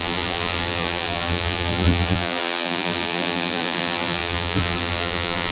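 A broad waterfall cascading over rock: a steady, dense rushing of falling water, with a couple of brief low thumps about two seconds in and near five seconds.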